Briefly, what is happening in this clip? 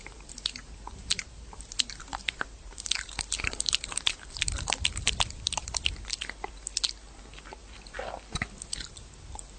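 Many irregular crisp clicks and crunches, close and dry, over a steady low hum.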